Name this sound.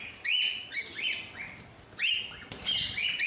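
cockatiel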